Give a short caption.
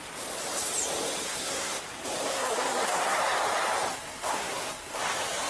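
Paasche Talon gravity-fed airbrush spraying alcohol-thinned paint.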